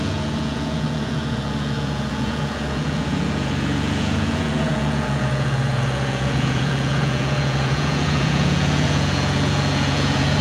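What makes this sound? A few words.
tractor engine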